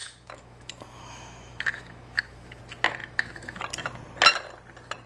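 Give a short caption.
Cooked quahog shells clacking and knocking against each other and the bowl as they are snapped apart at the hinge, in irregular hard clicks with brief scrapes between. A faint steady hum runs underneath.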